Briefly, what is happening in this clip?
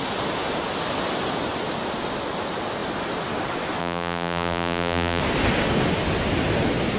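Ocean surf.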